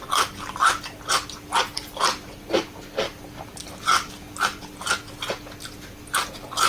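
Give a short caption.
A person chewing crunchy vinegar-marinated cabbage.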